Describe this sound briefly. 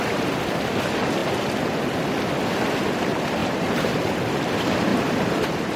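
Rushing of a river in flood.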